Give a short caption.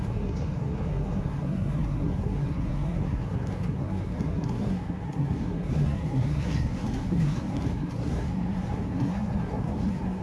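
Bus's diesel engine heard from inside the cabin, pulling under acceleration with its note climbing and stepping through automatic gear changes.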